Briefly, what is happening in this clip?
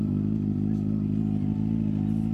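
Kawasaki Z800's inline-four engine running steadily, holding one engine speed with no revving.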